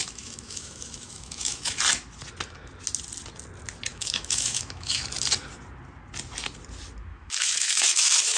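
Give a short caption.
Cellophane wrapper of a giant lollipop being crinkled and torn open.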